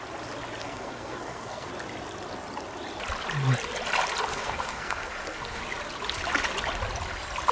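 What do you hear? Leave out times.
Shallow river flowing, a faint steady rush of water.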